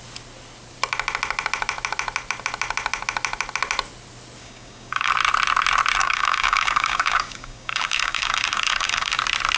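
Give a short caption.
Typing on a KBD67 Mk II mechanical keyboard with lubed Durock POM linear switches on an FR4 plate, in runs separated by short pauses.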